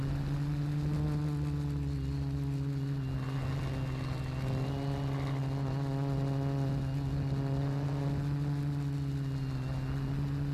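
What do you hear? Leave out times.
Reptile Aphid X450 quadcopter's electric motors and propellers running, heard from the onboard camera as a loud, steady hum. The pitch wavers and climbs in places as the motors speed up and slow down in flight.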